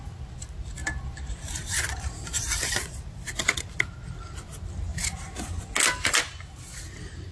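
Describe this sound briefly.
Umarex Air Javelin arrow gun on a 4500 psi carbon-fibre air bottle regulated to about 1050 psi, fired a few times: sharp air-gun pops.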